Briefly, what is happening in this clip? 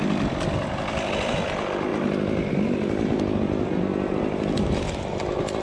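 Dry palm fronds being cut high in a palm tree, first a steady rasping cutting noise.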